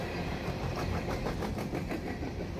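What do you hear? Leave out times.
Empty steel coal gondola cars of a freight train rolling past close by, a steady rumble and rattle of wheels on rail.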